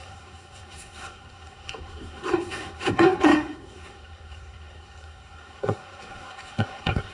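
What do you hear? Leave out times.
Wooden boards and tools handled on a workbench: scattered knocks and clicks.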